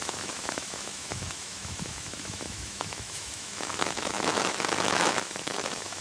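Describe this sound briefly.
Steady rain pattering on an umbrella, a dense spatter of drops.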